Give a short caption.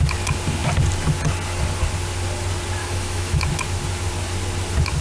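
Scattered sharp clicks from a computer mouse and keyboard being worked, over a steady low hum.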